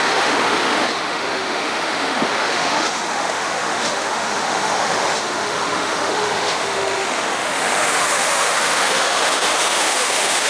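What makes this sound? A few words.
creek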